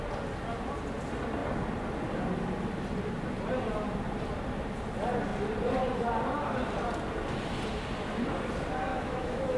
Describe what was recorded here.
You can hear people talking, birds, traffic on this sunny saturday afternoon. It was the first day that all shops were allowed to open again after the first long Lockdown for COVID-19 in Austria.